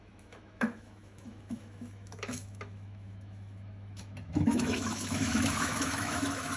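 Toilet flushing: water suddenly rushes into the bowl beneath a cat toilet-training seat about four and a half seconds in and keeps running. A few light knocks and clicks come before it.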